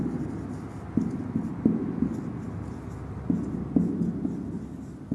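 Marker pen writing on a whiteboard: a series of short scratchy strokes and light taps as letters are formed.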